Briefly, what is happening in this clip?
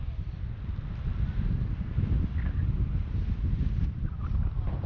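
Wind buffeting the camera microphone in flight on a tandem paraglider: a steady, loud low rumble.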